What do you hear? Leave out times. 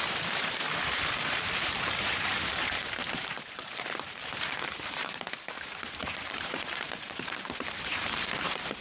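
Rain falling steadily: a constant hiss with many sharp, close drop strikes ticking irregularly over it.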